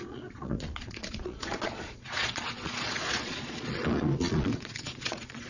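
Soft foam packing wrap crinkling and rustling as it is pulled off a crossbow scope. A brief voice-like sound comes about three and a half seconds in.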